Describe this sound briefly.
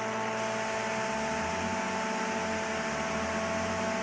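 Nissan R32 Skyline GTS-t's RB20DET turbocharged straight-six running on a rolling road.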